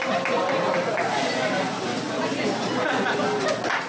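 A group of voices chattering and laughing, with a few claps near the start and a louder burst of laughter near the end.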